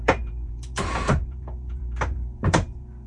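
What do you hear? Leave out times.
Replacement electric linear actuator for a bed lift, jogged from its remote in a series of short whirring bursts to inch the mount into line for its pin.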